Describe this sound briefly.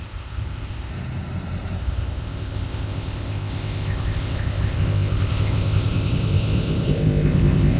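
A vehicle approaching on a paved road.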